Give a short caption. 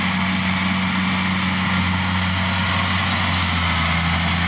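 Rice combine harvester running steadily while it cuts standing rice, a constant engine drone with no change in pitch.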